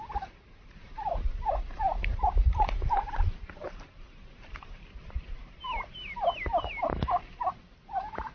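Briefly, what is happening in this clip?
Wild turkeys calling.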